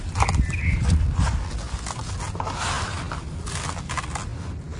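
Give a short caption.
Dry sand-cement being crushed and crumbled by hand in a plastic tub. Grit crunches and falls, with irregular sharp knocks from chunks pressed against the tub, over a low rumble.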